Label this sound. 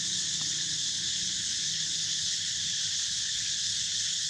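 insects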